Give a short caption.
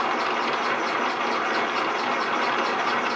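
1967 South Bend 13-inch lathe running at slow speed while single-point cutting a thread on a compound screw. Its gear train makes a steady, even clatter.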